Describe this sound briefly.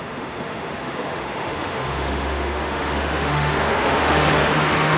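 Road traffic: several cars passing one after another, each a swelling and fading rush of tyre and engine noise, over a low steady engine hum.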